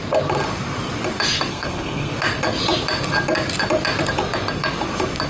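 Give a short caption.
Irregular small clicks and light metallic clinks as a replacement speedometer gauge is handled and fitted into its chrome handlebar housing.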